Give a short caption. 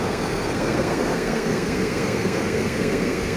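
Muddy floodwater rushing and cascading through a breach in an earthen river embankment: a steady, loud, churning rush of water with no let-up.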